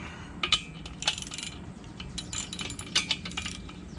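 Irregular metal clinks and clicks of steel bolts, nuts and wrenches being handled against a steel trailer dolly frame as bolts are taken back off.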